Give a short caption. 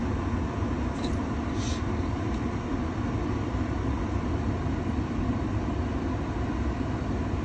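Ford Maverick's heater blower fan running on full, a steady rush of air from the vents over a low rumble.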